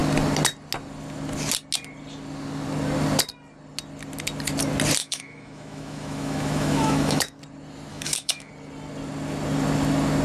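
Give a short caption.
Spring-loaded desoldering pump snapping as it sucks solder from relay pins on a circuit board.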